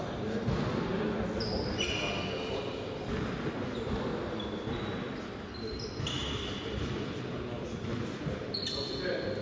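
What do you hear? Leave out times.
Basketball hall during a break in play: indistinct voices of players and spectators echoing in the large hall, a basketball bouncing, and many short, high sneaker squeaks on the hardwood floor.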